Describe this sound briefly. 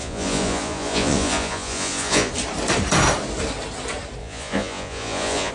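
A large cardboard headboard box scraping and rustling as it is slid off and handled.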